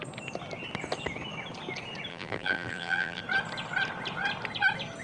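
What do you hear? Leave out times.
Turkey hen yelping.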